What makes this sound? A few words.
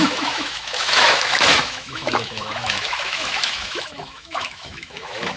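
splashing water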